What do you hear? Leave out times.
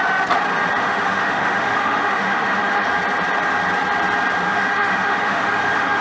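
Dufour 221R milling machine running steadily under power, its motor and gear train giving an even whine made of several steady tones.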